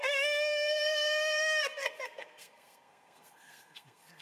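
A person's high-pitched cry, held at one pitch for about a second and a half and then breaking off into short wavering sounds: a ticklish reaction to a puff of air on the ear.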